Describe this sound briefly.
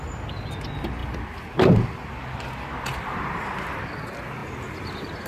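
Peugeot 108's bonnet release pulled with a click.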